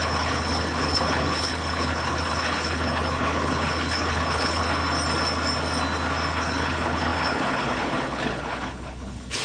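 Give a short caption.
Borewell drilling rig running under a steady heavy machine drone, with a loud rush of compressed air blowing water out of the bore. This is the sign that the bore has struck a strong flow of water.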